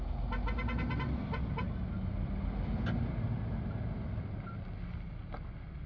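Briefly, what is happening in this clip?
2013 MAN TGX 480 tractor unit's 12.4-litre six-cylinder diesel engine running as the truck manoeuvres.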